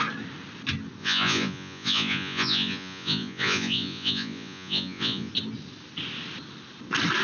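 Irregular short clicks and taps, roughly two a second, heard over a video-call microphone.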